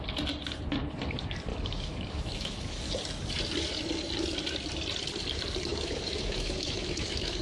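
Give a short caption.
Water running steadily out of a bench-top spot laser welder's internal cooling tank through a hose on its drain port, as the old cooling water is changed.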